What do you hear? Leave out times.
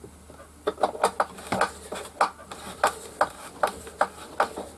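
Makita cordless impact driver driving screws into wooden panels, run in short repeated bursts.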